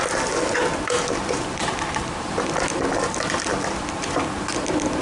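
Dough scraper scraping thick cream-cheese and banana filling out of a stainless steel food-processor bowl: faint soft squelching scrapes with scattered light clicks and taps.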